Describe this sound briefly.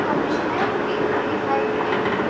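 Cabin noise of a Cercanías Madrid commuter train running at speed: a steady rumble with scattered clicks from the wheels over the rail.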